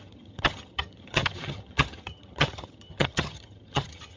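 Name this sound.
sticks snapping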